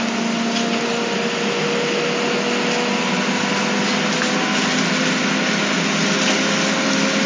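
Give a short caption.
Engine running steadily with a droning hum.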